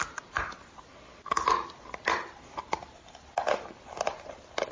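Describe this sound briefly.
A large chunk of chalk being bitten and chewed close to the microphone.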